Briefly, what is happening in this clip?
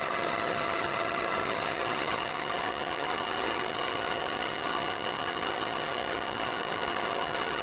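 Film projector running steadily: a constant mechanical whirr with several steady hum tones over hiss.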